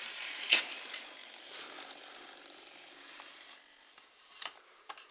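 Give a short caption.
Small electric motor of a Hornby 0-4-0 model locomotive running, with its wheels rattling along the track.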